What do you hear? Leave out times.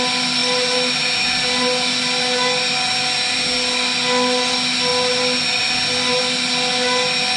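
CNC router spindle running at speed.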